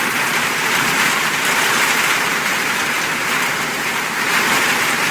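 Heavy monsoon downpour: a loud, steady hiss of rain pelting the ground, hard enough to sound like hail.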